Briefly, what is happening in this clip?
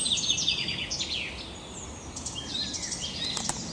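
Several small songbirds singing and chirping at once, a continuous chorus of quick trills and repeated high notes, over a steady low background rumble.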